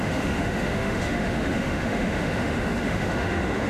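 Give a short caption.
JR West 221 series electric train running, heard from inside behind the cab: a steady rumble of wheels on rail with a few steady high hums on top.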